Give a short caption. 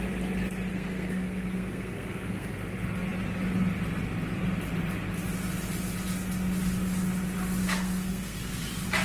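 Massey Ferguson 4707 tractor's diesel engine running under load while its front-mounted Baumalight CP572 brush cutter spins and chews through brush, giving a steady drone.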